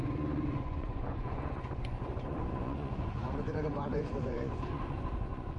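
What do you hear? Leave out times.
Motorcycle engine running steadily under the rider while riding.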